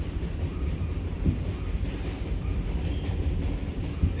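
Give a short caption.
Inside an R46 New York City subway car under way: a steady, loud low rumble of wheels and running gear.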